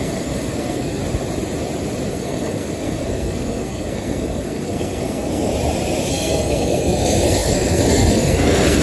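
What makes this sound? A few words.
ocean surf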